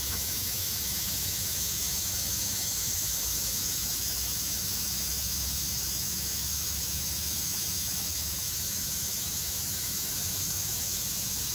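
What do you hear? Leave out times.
Steady, even hiss, strongest high up, over a low rumble.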